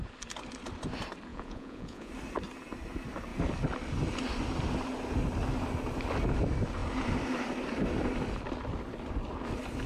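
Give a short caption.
Mountain bike (2016 Ibis Mojo HD3) riding down dirt singletrack: wind buffeting the camera microphone, with rolling tyre noise and scattered knocks and rattles from the bike over rough ground.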